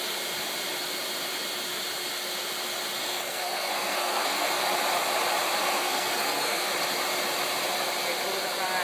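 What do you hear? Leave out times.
Air dryer of a homemade scale-model car wash, blowing air steadily through slotted PVC pipe manifolds, with a constant hum under the rush of air.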